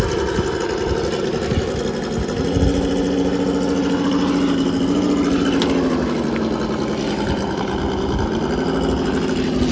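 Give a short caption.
RC scale crawler's electric motor and geartrain whining at crawling speed.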